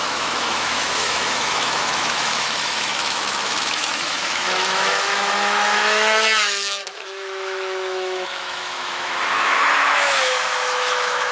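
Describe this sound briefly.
Ferrari V8 sports car accelerating hard.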